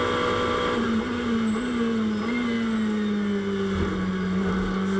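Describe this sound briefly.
Ferrari 488 GT3 twin-turbo V8 racing engine heard from inside the cockpit under full throttle.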